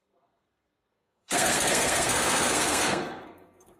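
A Sig Sauer 5.56 rifle firing one full-auto burst of about a second and a half, starting suddenly about one and a half seconds in. The shots run together into one loud burst, with a reverberant tail from the indoor range fading out after it stops.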